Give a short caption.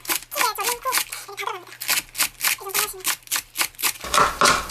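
A knife chopping green onions on a wooden cutting board, in quick, evenly spaced strokes.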